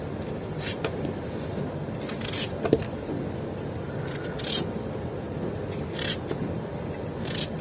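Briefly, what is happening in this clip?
Kitchen knife cutting a peeled raw potato into chunks by hand.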